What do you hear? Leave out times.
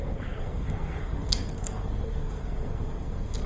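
Lychee shells being cracked and peeled apart by hand: a few short crackling clicks, in small clusters, over a steady low hum.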